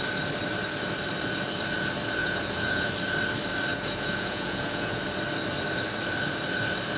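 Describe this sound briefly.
Tool and cutter grinder running with its cup wheel spinning free, a steady whine with two high tones over a mechanical hum.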